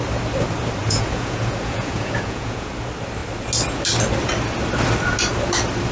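Six sharp clicks, irregularly spaced and the last four in two close pairs, from a TenPoint crossbow being cocked with its ACUdraw crank mechanism.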